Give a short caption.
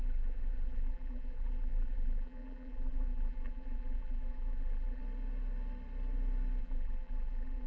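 A sailboat's auxiliary engine running steadily while motoring. A low wind rumble on the microphone rises and falls over it.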